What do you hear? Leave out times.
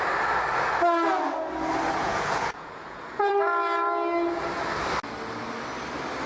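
A run of short clips of British passenger trains sounding their horns as they pass at speed, each clip cut abruptly into the next. The horns blow in high and low notes, some dropping in pitch as the train goes by, over the rush of the trains on the rails.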